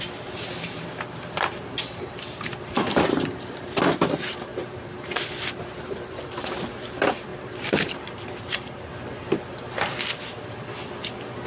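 Cardboard boxes being handled and set down: about ten irregular knocks and clatters, a few of them louder, with quiet stretches between.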